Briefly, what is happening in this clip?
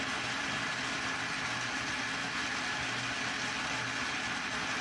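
Metal lathe running at a steady speed, its spindle turning a brass blank held in a collet: a steady mechanical hum with a thin, high whine.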